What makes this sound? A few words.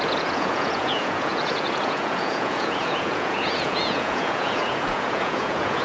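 waterfall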